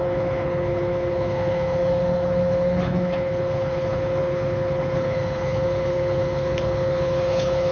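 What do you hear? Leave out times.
Crane truck's engine running steadily while the boom and grapple saw are worked, with a steady high whine over a low rumble.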